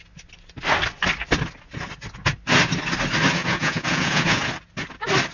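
Loose plastic Lego bricks clattering as hands rummage through a tub full of them: a dense run of rattling clicks from about a second in until near the end, then one more short clatter.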